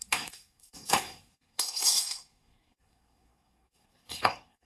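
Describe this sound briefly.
Single sharp knocks of food prep on boards.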